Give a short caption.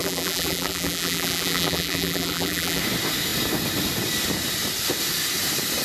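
Peckett 0-4-0 tank steam locomotive on the move, heard from beside its cab: a steady hiss of steam over the running noise of the train on the track.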